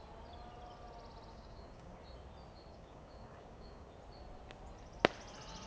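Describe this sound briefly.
Swedish torch burning.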